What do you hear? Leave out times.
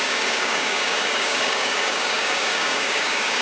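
Narrow-gauge steam locomotive's boiler blowdown.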